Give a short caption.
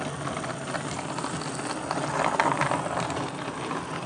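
Model railway diesel locomotive on a DCC layout running past with its wagons: a continuous whirring run of motor, gears and wheels on the track.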